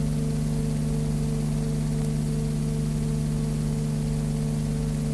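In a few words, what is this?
hum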